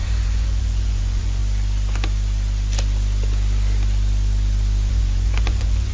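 Steady low electrical hum picked up by the recording microphone, with a few faint clicks of a computer mouse.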